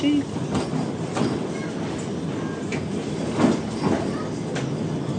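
Interior of a Metrolink light-rail tram running: a steady rumble with scattered knocks and rattles from the rails.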